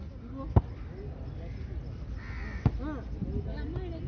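A volleyball being struck, two sharp smacks about two seconds apart, the first and louder one under a second in, with faint voices around.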